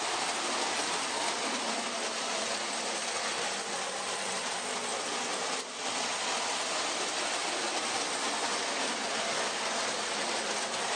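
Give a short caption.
Several electric toy trains running together on three-rail tinplate track: a steady mix of motor and wheel noise.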